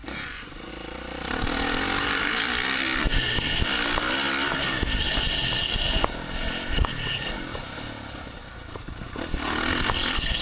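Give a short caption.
Off-road motorcycle engine heard on board, revving up and down with the throttle as the bike rides a rough dirt motocross track, with short knocks and rattles from the bumps.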